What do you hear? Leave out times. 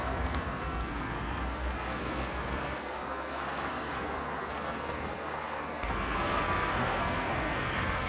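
City road traffic.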